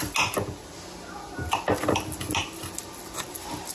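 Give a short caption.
Metal knife cutting through soft barfi in a glass baking dish, its blade clicking against the glass bottom in runs of quick sharp taps with short pauses between.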